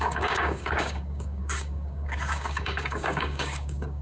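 Large folded paper poster being unfolded and smoothed flat by hand: paper rustling and crackling in uneven bursts, loudest about half a second in, with lighter rustles later.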